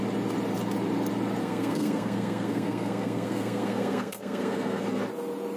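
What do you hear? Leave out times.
Refrigerator running with a steady electrical hum, heard from inside the open fridge, with a couple of knocks as a plastic-wrapped pack is taken off the wire shelf.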